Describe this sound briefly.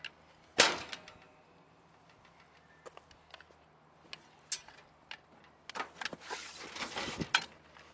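Keys clicking and jangling at the lock of a metal Florence cluster-mailbox parcel locker.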